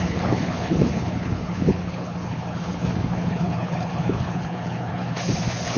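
Steady low machine hum with scattered light clicks; about five seconds in, a high hiss joins it.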